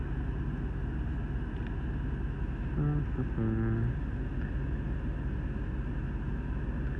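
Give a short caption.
Steady low rumble and hiss inside a car's cabin.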